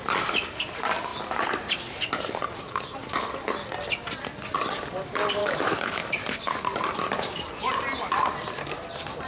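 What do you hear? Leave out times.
Pickleball paddles striking hard plastic balls, sharp pocks at irregular intervals from several games on neighbouring courts, over the background chatter of players' voices.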